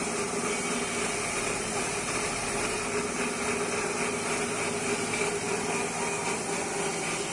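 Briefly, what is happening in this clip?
A small engine running steadily, a constant hum with no change in speed.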